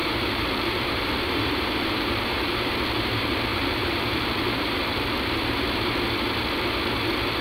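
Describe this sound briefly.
Steady background hiss and hum of a conference-call recording line, unchanging and with no other events.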